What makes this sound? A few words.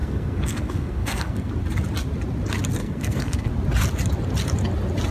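footsteps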